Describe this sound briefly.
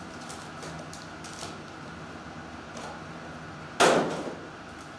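A cardboard trading-card box being torn open by hand and its foil-wrapped packs handled and set down: a few scattered short knocks and rustles.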